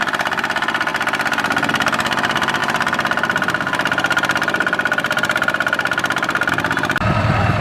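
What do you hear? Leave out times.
Single-cylinder diesel engine of a Kubota RT120 two-wheel walking tractor chugging steadily as it strains to pull a loaded trailer out of deep mud.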